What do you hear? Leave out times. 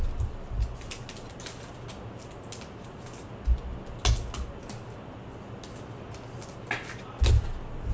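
Trading cards and card packs handled on a tabletop.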